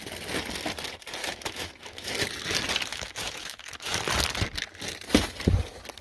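Handling noise of the Stihl MS290 chainsaw's plastic covers being moved and fitted: irregular rustling and small clicks, with a couple of louder knocks about five and a half seconds in.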